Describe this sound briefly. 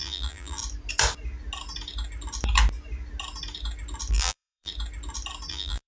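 Small neodymium magnetic balls clicking rapidly into place as a chain of them is laid onto a slab of balls, with a few louder snaps.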